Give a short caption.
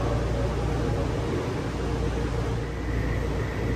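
Steady hum and hiss inside a Taipei Metro Wenhu Line train car standing at a station with its doors open: ventilation and on-board equipment running.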